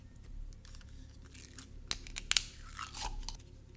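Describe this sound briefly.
Thick, glossy slime being pulled from its tub, stretched and folded by hand, giving quiet sticky clicks and small pops.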